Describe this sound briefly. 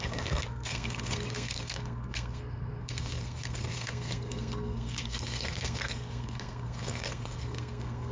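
Plastic packaging of a diamond-painting kit crinkling as it is handled.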